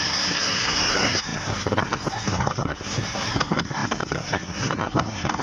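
Moving passenger bus, heard from inside: steady engine and road noise. From about a second in, wind buffets the microphone at the open side window.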